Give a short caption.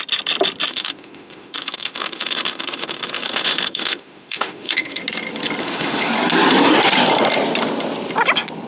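Socket ratchet wrench clicking in quick runs while bolts are loosened, with scattered taps of metal tools and parts.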